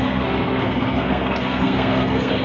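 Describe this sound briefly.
Heavy construction machinery, a piling rig and a concrete mixer truck, with their diesel engines running steadily.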